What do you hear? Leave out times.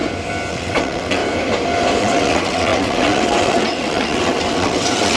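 Ichibata Electric Railway electric train passing over a level crossing.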